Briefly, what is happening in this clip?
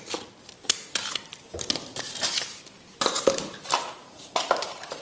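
Scissors cutting a circle out of a sheet of cardboard: many quick, irregular snips.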